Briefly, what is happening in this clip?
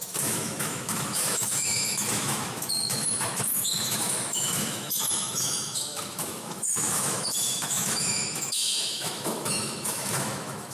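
A basketball thudding again and again on a gym floor and off the rim and backboard during shooting drills, echoing in the hall.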